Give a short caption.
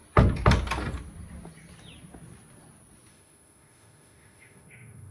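Wooden panel door knocking shut.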